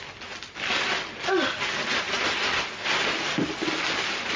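Plastic mailer bag rustling and crinkling as clothes are shaken and dumped out of it, with a brief falling voice sound about one and a half seconds in.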